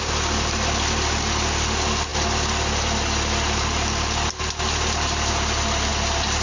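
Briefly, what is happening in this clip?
Tractor diesel engine running steadily under load as it drives a Cropking rotavator, the rotor blades churning wet soil, a loud continuous hum with a rough, noisy edge.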